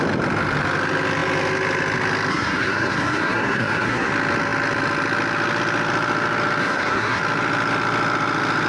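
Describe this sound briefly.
1985 Fiat 640 tractor's four-cylinder diesel engine running steadily at an even pitch, pulling a heavy trolley loaded with sugarcane. It starts just after a brief silence.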